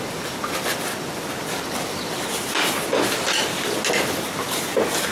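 A paper towel crinkling and rustling as it is handled, in several short crackles from about two and a half seconds in, after a quiet start.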